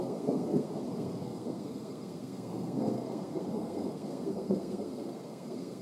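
Thunder rumbling low and rolling, swelling several times.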